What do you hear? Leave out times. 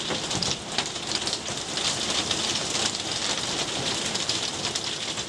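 Heavy rain with small hail falling steadily on leaves, paving and a tiled roof, a continuous hiss.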